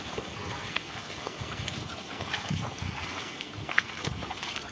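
Footsteps sloshing through a shallow, muddy stream: a few soft splashing steps over a steady hiss of moving water, with a sharp click about four seconds in.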